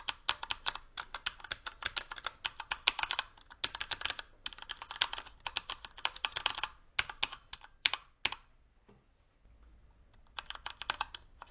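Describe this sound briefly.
Typing on a Falcon 20 mechanical macro keypad with Cherry MX RGB Speed linear switches: rapid, continuous keystrokes. The first run is without O-rings.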